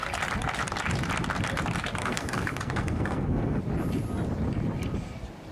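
Audience applauding, a dense patter of clapping that dies away a little over halfway through.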